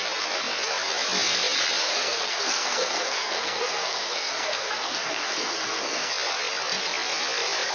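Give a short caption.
Shallow river water flowing over its bed with a steady rush.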